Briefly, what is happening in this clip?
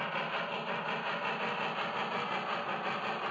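Lionel VisionLine Niagara 4-8-4 O-gauge model steam locomotive and its passenger cars running along the layout track with a steady rolling, clattering sound.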